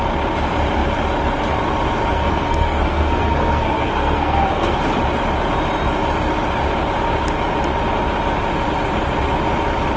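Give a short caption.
2006 Ford F450 bucket truck's 6.8-litre V10 engine running, with a steady whine over it.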